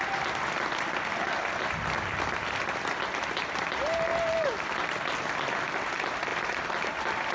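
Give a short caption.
Audience applauding at length, a dense steady clapping.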